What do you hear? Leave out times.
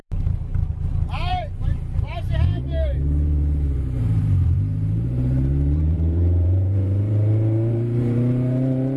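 Turbocharged Honda Prelude engine heard from inside the car, pulling hard down a drag strip.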